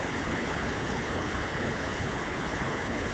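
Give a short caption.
Steady industrial noise of a factory hall: an even, unbroken rush with a faint low hum.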